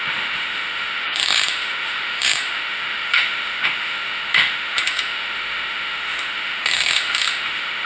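Ratchet wrench clicking in short bursts, with single sharp clicks between, as it works the spark plug out of a Stihl chainsaw's cylinder.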